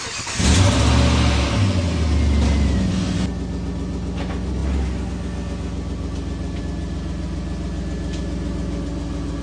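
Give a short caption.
A few light clicks and knocks.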